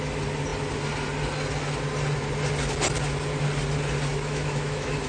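Farmtrac 675DTN tractor's diesel engine running at a steady speed as the tractor drives along, heard from inside the cab as a steady drone.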